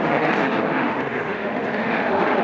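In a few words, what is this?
jet engine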